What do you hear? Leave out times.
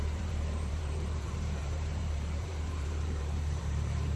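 Steady low hum and drone of cable-making machinery running in a factory hall, growing gradually louder.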